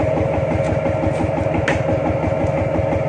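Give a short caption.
A homemade farm tractor's small diesel engine idling steadily with an even, fast firing beat.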